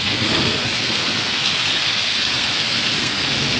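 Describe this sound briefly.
Heavy thunderstorm rain with a steady, dense hiss.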